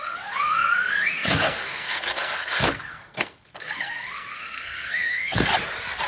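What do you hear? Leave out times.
Team Redcat TR-MT8E BE6S 1/8-scale brushless electric RC monster truck making run after run, its motor whine rising in pitch as it speeds up, in about six separate bursts.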